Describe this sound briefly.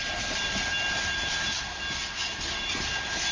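Loaded coal hopper cars of a freight train rolling past, their steel wheels clacking over the rails in a loud, continuous run of clicks over a steady rumble.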